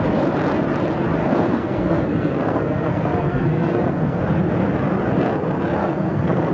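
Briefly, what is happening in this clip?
Jet engines of a BAE Hawk Mk120 and Saab Gripen fighters manoeuvring overhead: a continuous rushing jet noise that swells and fades.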